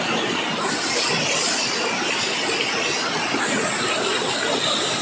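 Small waterfall's water rushing and splashing over rocks, a steady, even rush.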